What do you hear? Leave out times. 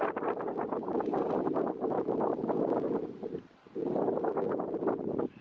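Wind buffeting the microphone in loud, uneven gusts.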